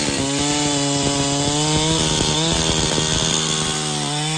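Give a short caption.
Gas chainsaw running at high revs as it cuts into a cedar log, its pitch sagging and recovering under load.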